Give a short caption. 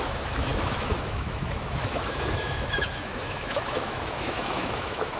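Wind and choppy water, with a faint whine from the RC hydrofoil's motor.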